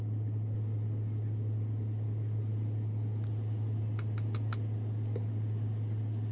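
Window air conditioner running with a steady low hum and a rushing noise. A few light clicks come a little past the middle.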